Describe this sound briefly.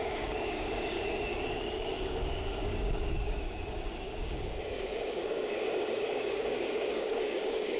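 Radio-controlled scale model Panther tank driving across grass, its drive and running gear making a steady mechanical whir.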